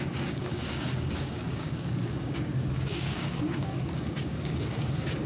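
A clump of dry sand and cement crushed and crumbled between the hands, giving grainy crackles and the hiss of loose sand pouring down, in several waves. A steady low hum runs underneath.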